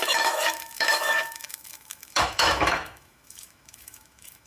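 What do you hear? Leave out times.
Marinated potato chunks sizzling as they are stirred and turned in a hot pan, with a metal spoon scraping and clinking against the pan.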